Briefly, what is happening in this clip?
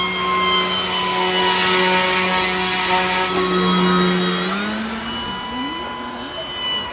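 Radio-controlled model aircraft in flight.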